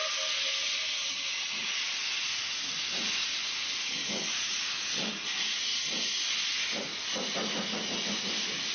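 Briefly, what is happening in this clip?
Steam locomotives working out of sight.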